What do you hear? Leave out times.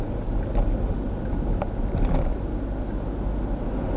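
Steady low engine and tyre rumble of a car driving along a paved road, heard from inside the cabin, with several light ticks scattered through it.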